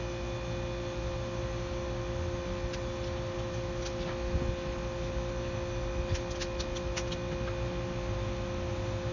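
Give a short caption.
A steady two-note hum runs throughout.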